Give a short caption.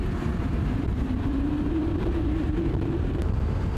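Strong wind buffeting the microphone: a loud, steady, low rumble.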